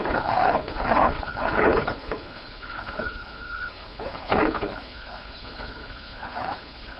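Radio-controlled Tamiya CC-01 crawler inching over rocks. Its electric motor gives a thin, high whine that stops and starts as the throttle is fed in, and there are a few short scrapes of tyres and chassis on stone.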